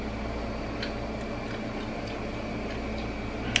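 Indoor room tone: a steady low hum with faint hiss, a few faint ticks, and one sharp click just before the end.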